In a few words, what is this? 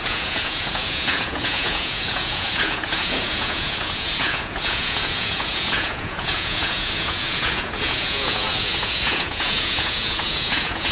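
pneumatic robot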